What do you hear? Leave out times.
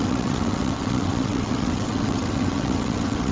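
A water bus's engine running steadily, heard on its deck: one unbroken low drone that holds the same pitch and level throughout.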